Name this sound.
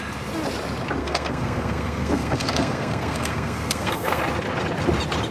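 truck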